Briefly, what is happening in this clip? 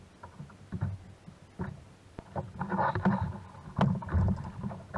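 Water lapping against a plastic fishing kayak's hull.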